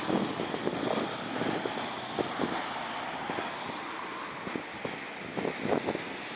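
Road traffic with cars idling and moving past, with wind buffeting the microphone in gusts.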